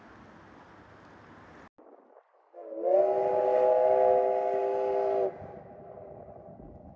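Steam whistle of the C11 steam locomotive: one long blast of about two and a half seconds with a slight upward slide at its start, trailing off faintly after it stops. Before it, a steady rushing noise.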